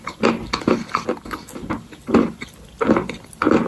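Close-miked chewing of a crunchy piece of food, with irregular crisp crunches a few times a second and the loudest crunch about three-quarters of the way through.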